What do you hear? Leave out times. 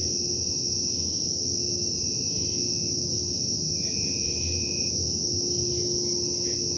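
A steady chorus of crickets.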